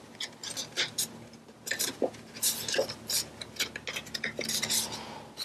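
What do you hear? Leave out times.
A handheld corner chopper punch cutting patterned cardstock: three or four separate crisp crunches with quiet gaps between.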